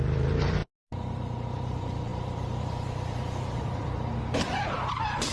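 Steady car engine and road rumble that breaks off for a moment about a second in, then carries on. Near the end comes a short knock and a brief wavering sound.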